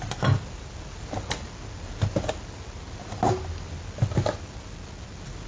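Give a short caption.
Light, scattered clicks and taps of a tiny plastic miniature table and small cardboard boxes being handled and set down on a tabletop.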